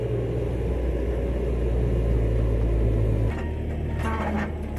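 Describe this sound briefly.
Diesel engines of compact Bobcat equipment running. First a track loader with an attachment.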